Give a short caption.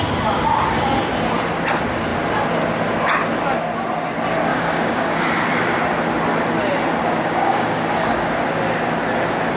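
Seoul Line 2 subway train standing at a station.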